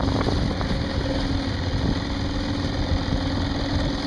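Motor of a motorized canoe running at a steady speed, a steady engine hum over the rush of water and wind.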